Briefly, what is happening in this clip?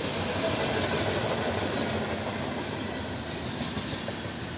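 Freight train passing close by: steel wheels rumbling and clicking over the rails as autoracks, covered hoppers and tank cars roll past, a steady loud din.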